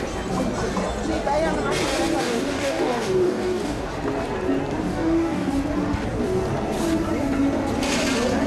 de Mayo, Cochabamba, Bolivia - Mercado 25 de Mayo, Cochabamba
A 4 channel recording mixed down to stereo, front mic was an Audio-Technica 4029 mid side mic, rear mics were 2x Rode Lavaliers, recorded onto a SD 664.
20 April 2017